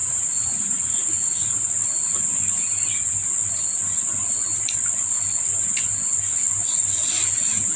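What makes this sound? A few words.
insects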